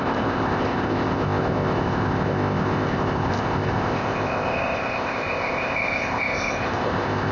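City street traffic noise: a steady rumble and hiss of passing cars and buses. A faint high wavering tone rises out of it about halfway through.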